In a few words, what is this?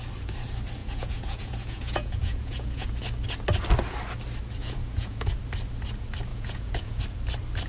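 shoe shining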